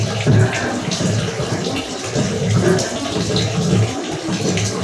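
Steady rush of running water, like a tap running, with faint voices underneath.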